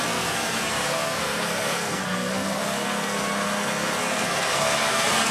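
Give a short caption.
Jeep Grand Cherokee ZJ's engine running hard under load as it works through mud, its revs held steady.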